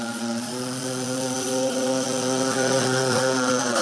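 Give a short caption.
Small youth ATV engine running as it is ridden, its pitch rising and falling with the throttle and dropping off briefly a few times as the rider eases off.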